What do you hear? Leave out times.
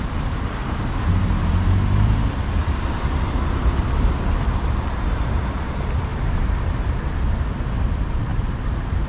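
City road traffic: a steady rumble of engines and tyres.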